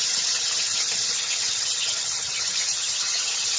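Whole khoira fish frying in smoking-hot mustard oil in a wok: a steady, even sizzle.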